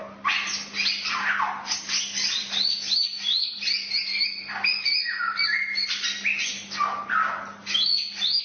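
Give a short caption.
Samyong (golden whistler) singing continuously: a rapid, varied stream of sweeping, mostly falling whistled notes and harsher chattering calls, over a faint steady low hum.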